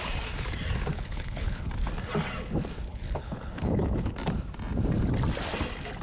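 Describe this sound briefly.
A hooked redfish splashing and thrashing at the surface beside a kayak while it is reeled in.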